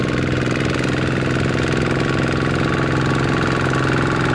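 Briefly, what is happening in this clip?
Single-cylinder diesel engine of a two-wheel walking tractor running steadily under load, pulling a trailer loaded with rice sacks across paddy stubble.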